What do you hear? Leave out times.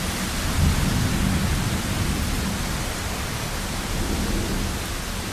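Thunderstorm.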